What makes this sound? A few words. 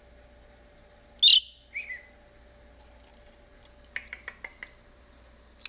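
budgie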